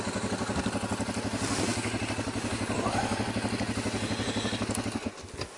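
Suzuki KingQuad 750 ATV's single-cylinder engine running at low speed with an even, pulsing beat, with gravel under the tyres. The engine stops near the end.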